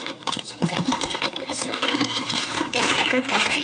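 Cardboard toy box and its packaging handled at a table: irregular rustling, crinkling and light clicks and taps, with a louder rustle about three seconds in.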